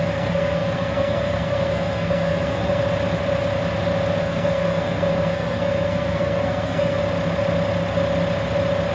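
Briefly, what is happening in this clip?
Two-car KiHa 40 / KiHa 47 diesel railcar idling steadily at the platform, with a steady whine over the engine hum.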